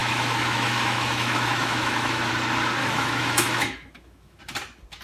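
Countertop blender motor running at one steady speed with a low hum, chopping onion into avocado mash for guacamole. It cuts off suddenly about four seconds in, with a click just before it stops.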